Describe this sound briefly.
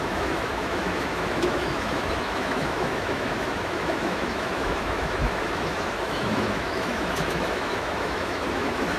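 Steady rushing outdoor background noise with a few faint high chirps.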